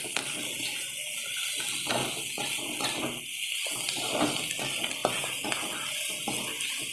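Sliced onions, green chillies and crushed ginger-garlic sizzling in oil in a metal kadai, with a spatula stirring and scraping them in repeated irregular strokes, at the stage of sautéing until the raw smell goes.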